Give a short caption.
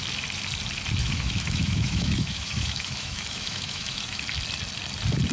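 Food sizzling as it fries in oil in a pan on a portable gas stove, a steady hiss.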